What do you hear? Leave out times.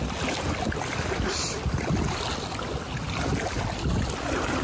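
Wind buffeting the microphone in uneven gusts, with small waves lapping at a sandy lakeshore.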